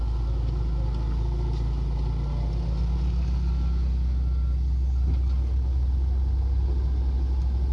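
Diesel engines of road-works machinery, a backhoe loader and a road roller, running with a steady low rumble. A reversing alarm beeps over it about twice a second, stopping about halfway through.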